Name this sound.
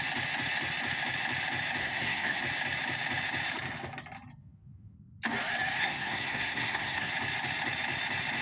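generator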